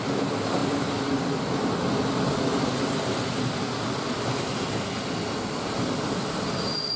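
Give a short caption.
PKP Intercity EP07 electric locomotive passing with a rake of empty coaches.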